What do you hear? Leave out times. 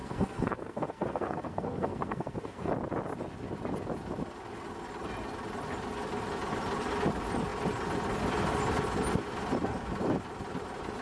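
Small diesel shunting locomotive's engine running as it rolls slowly along the track.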